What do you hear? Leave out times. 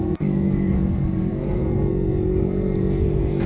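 Sport motorcycle engine running steadily at road speed.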